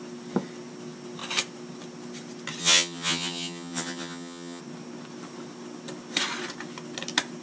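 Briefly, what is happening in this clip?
Plastic LEGO bricks clicking and clattering as pieces are picked from a loose pile on a wooden table and snapped together, in scattered sharp clicks and short bursts of rummaging. A steady low hum runs underneath.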